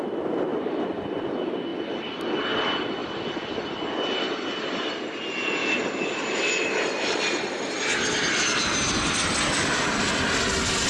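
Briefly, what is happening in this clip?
Embraer Phenom 300 business jet on final approach passing overhead, its twin Pratt & Whitney Canada PW535E turbofans whining. The high whine drops in pitch as the jet goes by.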